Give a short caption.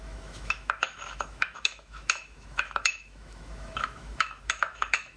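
A wooden spoon knocking and scraping against a glass jar while ghee is scooped out into a pot: a string of irregular, sharp clinks, each ringing briefly.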